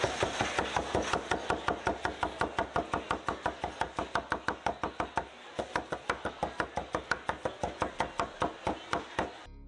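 Long kitchen knife chopping smoked brisket on a wooden cutting board: rapid, even strokes of the blade hitting the board. There is a short break near the middle, and the chopping stops near the end.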